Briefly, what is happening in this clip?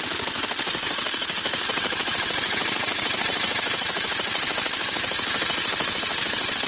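Corded Bosch electric breaker hammer (jackhammer) chiselling out the concrete footing of a fence post, with a steady rapid hammering.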